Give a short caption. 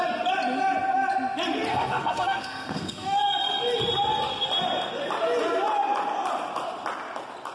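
A basketball bouncing on a hardwood gym floor during play, with voices calling out across a large echoing hall.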